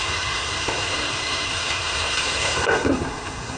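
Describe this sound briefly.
Prawn, brinjal and tomato curry sizzling in a frying pan while being stirred.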